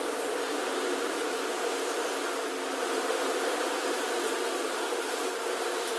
Bees buzzing around tree
As I walked underneath this tree this morning, I had to go back to capture this incredible sound of countless bees buzzing around the tree's blossoms...
spring, buzzing, insects, flowers, field-recording, Bees, garden